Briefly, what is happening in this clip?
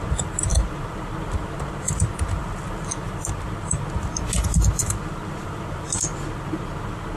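Computer keyboard typing: scattered, irregular keystrokes.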